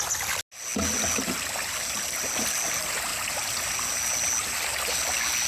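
Light splashing and lapping of water on a fish pond's surface. The sound cuts out briefly about half a second in, followed by a single thump. After that comes a steady wash with a thin high-pitched tone repeating about every second and a half.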